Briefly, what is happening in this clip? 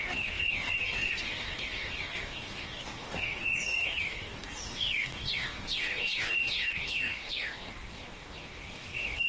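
Birds calling in a continuous chorus.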